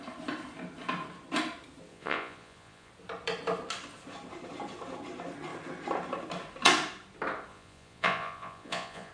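Small metal parts and a hand tool clicking and clinking against the arm of a Delta 16-inch variable speed scroll saw as it is taken apart: scattered light clicks and knocks, the loudest about six and a half seconds in and several more near the end.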